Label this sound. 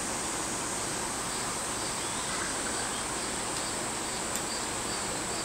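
background noise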